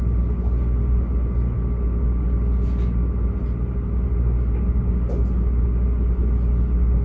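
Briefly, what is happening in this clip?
Steady low electrical hum of room machinery, with a few faint clicks.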